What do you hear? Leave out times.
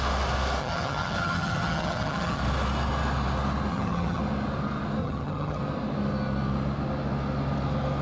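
Holder C9700H articulated compact tractor's diesel engine running steadily under load while its front snowblower throws snow.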